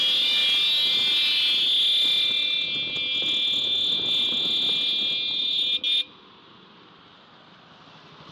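Motorcycle horns held down, a loud steady high tone that cuts off suddenly about five and a half seconds in. After that comes a quieter motorcycle engine running, its pulsing beat growing louder near the end.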